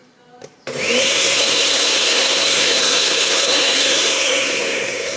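Osterizer 10-speed blender's motor switched on from the keypad about half a second in, spinning up with a rising whine and running steadily at speed, then switched off and winding down, its whine falling, near the end: the repaired keypad now turns the blender on and off.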